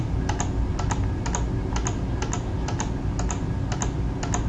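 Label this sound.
computer mouse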